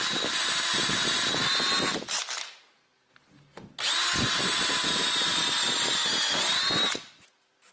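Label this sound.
cordless drill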